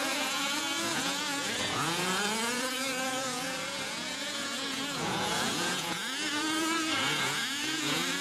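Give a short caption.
Several gas two-stroke engines of 1/5-scale off-road RC trucks racing, overlapping one another and constantly revving up and down, their pitches rising and falling.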